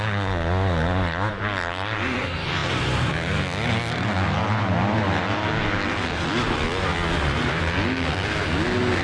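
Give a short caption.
Several MX2 motocross bikes racing, their engines revving up and down, the pitch rising and falling as they accelerate and shift through the turns.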